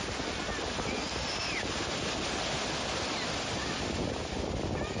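Heavy surf breaking and washing up the shore in a steady rush of noise, with wind buffeting the microphone.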